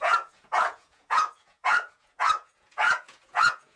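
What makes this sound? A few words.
dog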